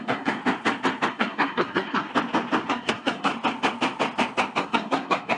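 Steam locomotive running at speed, its exhaust chuffing in a rapid, even beat of about five chuffs a second.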